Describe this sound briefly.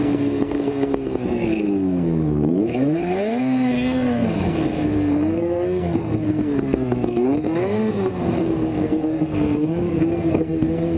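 Snowmobile engine running hard under throttle, its pitch rising and falling as the throttle is worked.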